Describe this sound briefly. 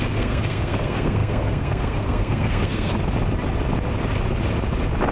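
Boat engine running steadily, a constant low rumble, with wind buffeting the microphone and water washing past the hull.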